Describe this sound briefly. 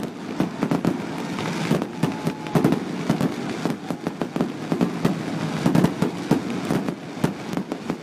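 Fireworks display.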